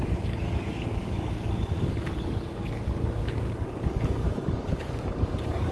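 Wind rumbling on the microphone, with a faint steady hum underneath and scattered light clicks.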